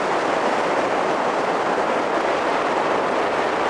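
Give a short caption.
Steady rush of wind and road noise from a car driving at speed, picked up by a camcorder microphone mounted on the car's roof, even and unchanging throughout.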